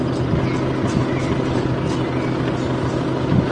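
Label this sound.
trailer coupling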